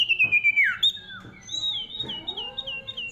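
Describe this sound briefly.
Female common iora calling.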